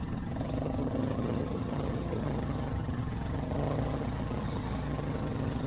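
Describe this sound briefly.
ATV engine running steadily at an even, low pitch.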